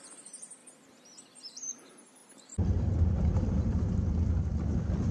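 Small birds chirping, in quick high calls, over a quiet outdoor background. About two and a half seconds in, it cuts abruptly to the steady low rumble of a vehicle driving.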